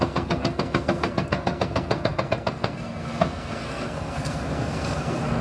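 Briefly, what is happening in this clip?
Hydraulic breaker hammer on a Hitachi ZX350-7 excavator pounding a concrete bridge deck.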